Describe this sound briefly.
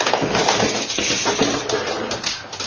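Belgian Malinois puppy whimpering and yipping in play, over a busy rustling and scuffling noise.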